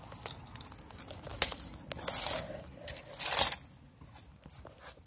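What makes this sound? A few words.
grass rustling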